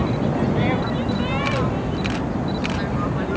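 Voices of a group of people outdoors over a steady background noise, broken by four sharp clicks or knocks spread over the few seconds.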